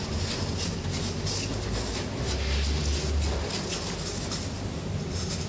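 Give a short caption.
A pencil scratching and tapping on a hard surface in short, irregular strokes.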